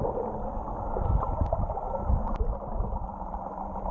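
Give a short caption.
Underwater sound heard through an action camera's waterproof housing: muffled churning and gurgling of water with irregular low thumps as the swimmer moves, over a steady low hum.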